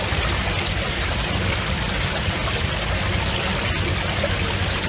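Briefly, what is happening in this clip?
Shallow stream spilling over a low step in its bed: a steady babble of running water.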